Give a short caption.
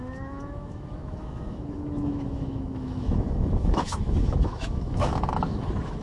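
A boat motor running, its pitch slowly drifting down and up, over a low rumble of wind and water, with a few sharp clicks.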